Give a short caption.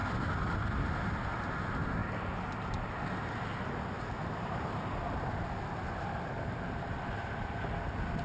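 Cars and trucks on a divided highway passing close by, with wind buffeting the microphone of a moving bicycle.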